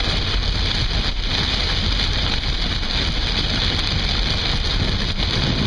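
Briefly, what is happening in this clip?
Car driving through torrential rain and flooded streets, heard from inside the cabin: a steady, loud rush of rain and water spray.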